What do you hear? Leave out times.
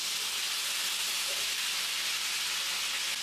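Canned diced potatoes frying in a cast iron skillet of hot bacon grease.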